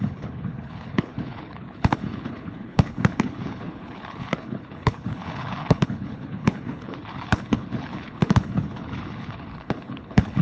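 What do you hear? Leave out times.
Aerial fireworks display: many sharp bangs from bursting shells in quick, irregular succession, over a continuous noisy wash.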